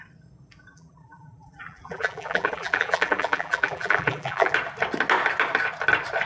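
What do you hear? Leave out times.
Metal spoon scraping and clicking rapidly against a ceramic bowl while stirring thick chickpea-flour batter.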